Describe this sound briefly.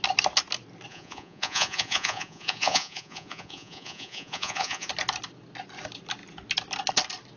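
Typing on a computer keyboard: runs of rapid key clicks broken by short pauses.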